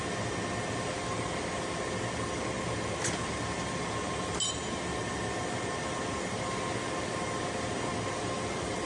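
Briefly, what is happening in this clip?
Hydraulic power unit of a metal-chip briquetting press running, a steady hum with a whine on top.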